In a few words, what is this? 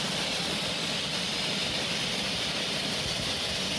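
steam locomotive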